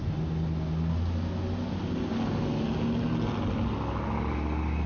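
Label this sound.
vehicle engine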